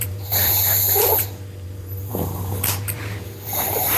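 A small Yorkshire terrier snorting through its nose several times in short bursts, the loudest about half a second in, over a steady low hum.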